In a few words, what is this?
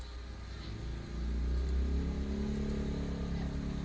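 vehicle engine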